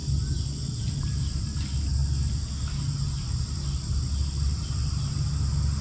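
Steady high-pitched chorus of insects such as crickets, over a steady low rumble.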